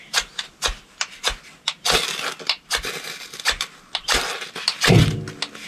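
Knife spine scraped repeatedly down a ferrocerium fire steel to throw sparks onto jute twine tinder: a rapid, irregular series of short, sharp scrapes, a few of them longer strokes.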